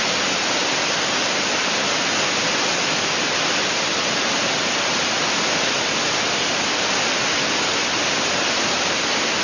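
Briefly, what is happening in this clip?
Steady rushing of a waterfall, Nunobiki Falls, with water pouring down in a dense, even roar.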